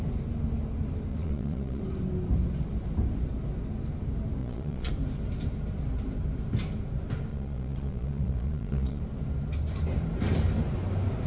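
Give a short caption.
TriMet MAX light-rail train running, with a steady low rumble of wheels on rail.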